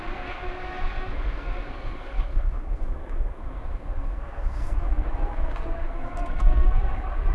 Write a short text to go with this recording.
british motorcycle grand prix 2022 ... moto two free practice one ... zoom h4n pro integral mics ... on mini tripod ...